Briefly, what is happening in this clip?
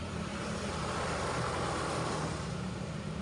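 A steady low engine hum, likely motor traffic.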